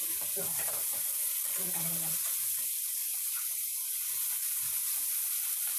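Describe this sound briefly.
Wet masala paste frying in oil in a metal kadhai, sizzling steadily as a slotted metal spatula stirs and scrapes through it, with a few sharp taps of the spatula against the pan.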